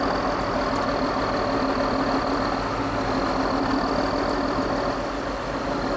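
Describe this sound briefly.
Tatra 8x8 trial truck's diesel engine running under load as the truck crawls over rough ground, with several short sharp air hisses typical of air brakes releasing.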